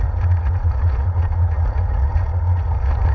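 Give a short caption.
Steady low rumble of wind and riding vibration on a handlebar-mounted GoPro Hero 4 as a bicycle rolls along a paved path and onto a wooden boardwalk, with faint light clicks scattered through it.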